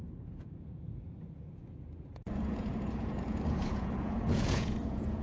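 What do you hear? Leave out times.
Steady road and engine noise from inside a vehicle's cab moving along a motorway.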